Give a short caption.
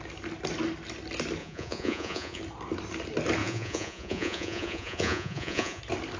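Snail shells clattering against each other and the pot as they are stirred with a wooden spatula, a dense run of irregular clicks and knocks, with a steady low hum underneath.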